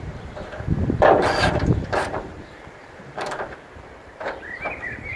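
Scattered short clicks and scrapes of a hand tool working the grille fastenings from under the hood as the grille screws are tightened, with one louder knock about a second in.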